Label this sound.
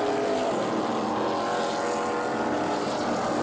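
race truck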